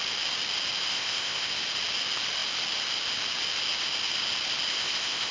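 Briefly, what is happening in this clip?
Wind rushing over a motorcycle-mounted camera at road speed: a loud, steady hiss, with the Kawasaki ZR-7S's engine faint underneath.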